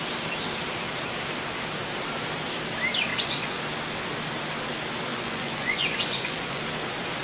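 Steady high drone of insects over a hiss of open-field ambience, broken twice, about two and a half and five and a half seconds in, by a short burst of quick rising bird chirps.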